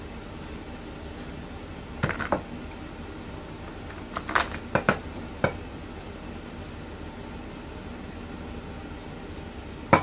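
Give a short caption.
Wooden rolling pin knocking against a wooden pastry board while pastry is rolled out, over a steady low hum.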